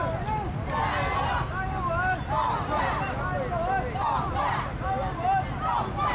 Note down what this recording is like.
Traffic Sound, Election Parade, Zoom H4n + Rode NT4